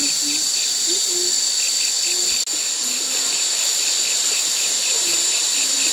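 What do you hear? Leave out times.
Insects chirring in a steady, high-pitched, pulsing drone.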